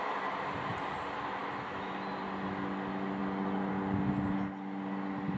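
Class 158 diesel multiple unit pulling away, its underfloor diesel engines holding a steady hum over the fading rumble of wheels on rail. The sound dies away gradually as the train recedes, dropping a little about four and a half seconds in.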